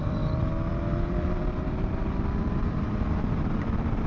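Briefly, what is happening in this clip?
BMW S1000RR inline-four sportbike engine cruising at steady revs under heavy wind rush.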